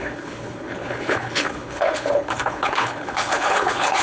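Cardboard trading card hobby box being opened by hand, its lid and cardboard insert scraping and clicking in a few short sharp sounds that start about a second in.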